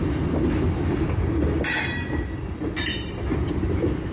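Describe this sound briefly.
Freight train of covered hopper cars rolling past close by at speed: a steady low rumble with scattered clicks of the wheels over the rails.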